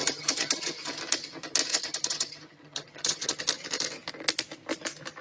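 Distant crackle of the Super Heavy booster's 33 Raptor engines during ascent: a dense, irregular run of sharp pops and cracks, easing briefly about two seconds in.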